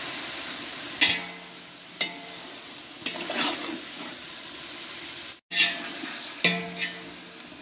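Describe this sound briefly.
Onions and chicken pieces sizzling in hot oil in a large metal cooking pot, with a metal spoon scraping and clicking against the pot as it stirs.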